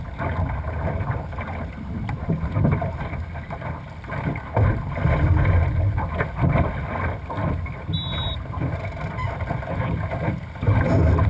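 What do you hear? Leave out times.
Sailing dinghy under way: wind buffeting the microphone as a low rumble, with water rushing along the hull.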